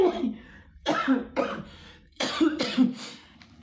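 A man coughing into a tissue held over his nose and mouth, in about five separate bursts.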